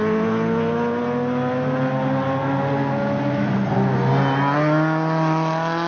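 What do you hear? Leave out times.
Race car engines at full throttle.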